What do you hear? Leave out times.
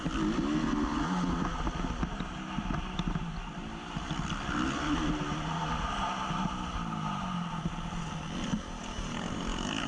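2014 Honda CRF 250's single-cylinder four-stroke engine racing on a motocross track, its pitch rising and falling over and over as the rider accelerates, shifts and backs off, under a steady rumble of wind and track noise.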